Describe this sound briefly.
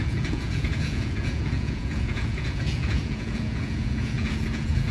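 Freight train of covered wagons hauled by a WAG-9 electric locomotive passing close by: a steady rumble and clatter of wagon wheels on the rails.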